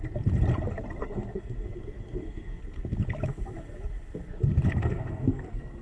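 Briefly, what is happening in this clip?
Scuba diver breathing through a regulator underwater.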